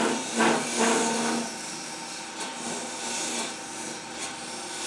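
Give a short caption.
A wood lathe runs with a steady motor hum while a hand-held turning chisel scrapes and cuts a spinning wooden table leg.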